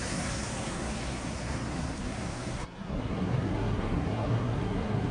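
Steady rush of whitewater from the Merced River below Vernal Fall. It breaks off about two and a half seconds in and comes back louder and deeper.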